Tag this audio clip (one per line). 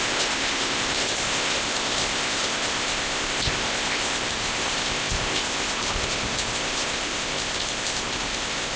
Nature
Loop
Rain